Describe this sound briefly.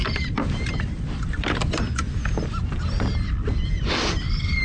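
Gulls calling again and again, with sharp knocks and clatter of fishing gear and a landing net against the plastic kayak, over a steady low wind rumble.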